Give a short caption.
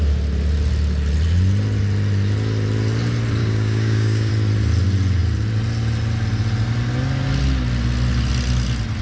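Historic rally car engines revving and accelerating as cars pass one after another on a snowy special stage, the engine pitch rising and falling with each gear and throttle change.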